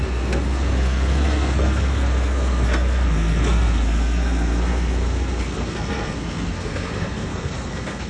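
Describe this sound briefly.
Bulldozer's diesel engine working hard with a deep, steady rumble and occasional clanks.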